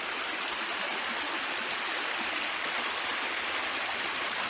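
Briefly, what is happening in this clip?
Shallow mountain stream running over rocks in small riffles: a steady rush of flowing water.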